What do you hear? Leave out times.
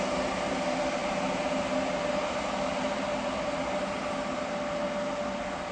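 Electric train running past: rumbling rail noise with a constant tone over it, fading slowly and steadily as the train draws away.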